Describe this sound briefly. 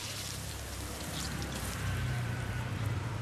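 Battered banana fritters deep-frying in a wok of hot oil: a dense crackling sizzle.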